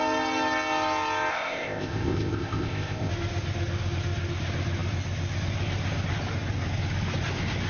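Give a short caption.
Freight train's diesel locomotives sounding a chord horn in several blasts.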